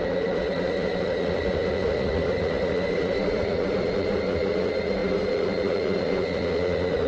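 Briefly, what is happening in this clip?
An RC model airplane's motor and propeller, heard up close from the plane itself, running steadily in flight. It is a loud, high-pitched drone whose pitch wavers slightly, with wind rumbling on the microphone underneath.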